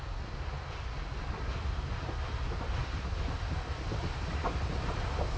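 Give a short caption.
Steam locomotive approaching along the track, its rumble growing steadily louder as it nears, with wind buffeting the microphone.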